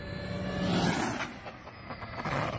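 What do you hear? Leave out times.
An RC speed-run car, an OFNA Rumble Bee, making a full-throttle pass.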